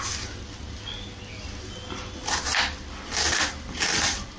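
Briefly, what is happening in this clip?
Kitchen knife chopping an onion on a plastic cutting board.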